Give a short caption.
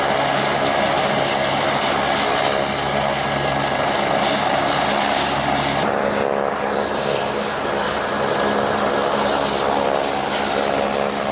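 Agusta AW109 Grand twin-turbine helicopter running on the ground with its rotors turning: a steady turbine whine over loud rotor noise.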